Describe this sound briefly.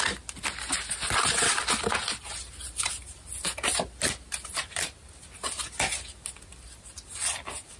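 Oracle cards being shuffled and handled by hand: faint, irregular flicks and rustles of card stock.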